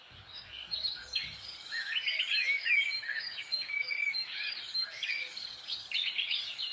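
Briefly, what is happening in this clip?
Songbirds chirping and singing, many short calls overlapping.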